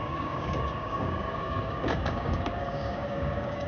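Running noise of an E233-3000 series electric train, with a steady whine from the traction motors and inverter at two pitches over the low rumble of wheels on the rails. A few short, sharp clicks come about two seconds in.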